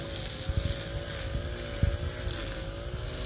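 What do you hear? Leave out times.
A steady motor-like drone that wavers slightly in pitch, with soft irregular thumps of footsteps on a leaf-covered dirt path.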